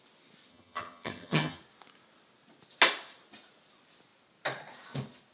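Skateboards being set onto the wooden rungs of an oak wall rack: several hard wooden knocks and clacks in small groups, the loudest about two and a half seconds in.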